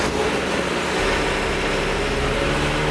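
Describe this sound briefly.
Chevrolet Corsa 2.0 eight-valve four-cylinder engine starting.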